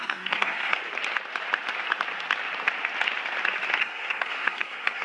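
Large audience applauding. The clapping breaks out suddenly at the start and keeps up steadily.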